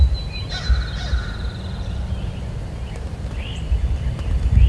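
Wild turkey gobblers in strut, making deep, low drumming pulses. A high thin trill from a small bird runs through the first two seconds, and a few short bird chirps come near the end.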